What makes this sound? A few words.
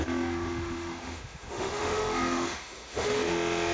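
power drill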